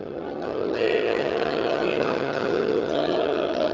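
Basketball dribbled on a hardwood gym floor, bouncing about three times a second in a reverberant sports hall, with voices around it.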